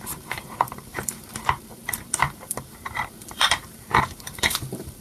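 Metal gears in the gearbox of a vintage Fein automatic tapper clicking and clacking irregularly as they are wiggled and worked loose by hand, with one sharper clack a little past the middle.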